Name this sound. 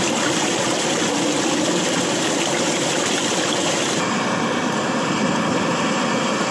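river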